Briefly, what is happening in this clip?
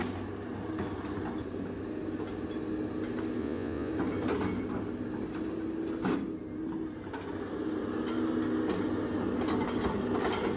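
CAT 320D hydraulic excavator's diesel engine running steadily under working load.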